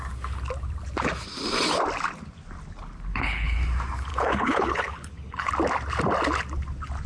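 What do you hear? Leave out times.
Shallow lake water splashing and sloshing at the shoreline in irregular bursts, with a low rumble that comes and goes.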